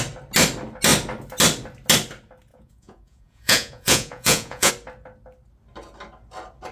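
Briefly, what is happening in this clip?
Hammer striking a cold chisel against a rusted-on spindle nut on a steel mower deck, splitting the nut.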